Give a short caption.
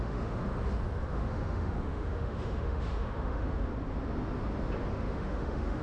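City street traffic noise heard while riding a bicycle, a steady wash of passing vehicles with a heavy, uneven low rumble and a few faint clicks.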